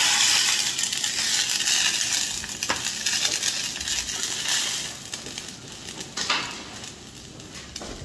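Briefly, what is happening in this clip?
An egg dropped into hot oil in a stainless steel frying pan, sizzling.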